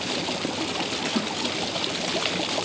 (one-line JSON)
{"title": "Leuven, Belgique - Chilren in the fountains", "date": "2018-10-13 14:20:00", "description": "Children loudly playing into the fountains.", "latitude": "50.89", "longitude": "4.70", "altitude": "17", "timezone": "Europe/Brussels"}